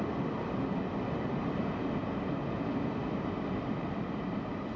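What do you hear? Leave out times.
Chu-Kuang Express passenger coaches running out of an underground station.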